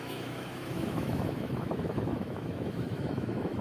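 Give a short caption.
Wind buffeting the microphone over the steady running of a motor scooter riding along a street.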